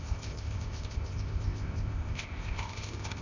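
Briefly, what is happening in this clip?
Steady low rumble of wind on the microphone, with faint bird chirps.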